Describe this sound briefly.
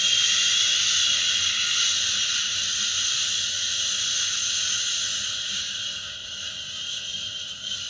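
A woman's long exhaled "shhh" through the mouth, the Do-In healing sound of the Wood element, used to calm liver and gallbladder energy.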